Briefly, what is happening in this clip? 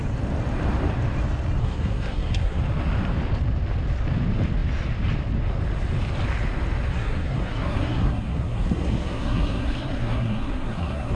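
Wind buffeting the microphone of a camera riding along on a mountain bike: a steady, loud low rumble.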